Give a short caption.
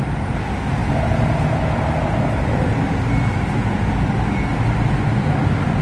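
Steady low rumble of Skytrain station background noise, the kind of sound trains and road traffic make.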